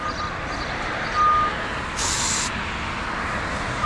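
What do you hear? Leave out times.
Radiodetection RD8200 cable and pipe locator receiver sounding its locate tone over the buried line.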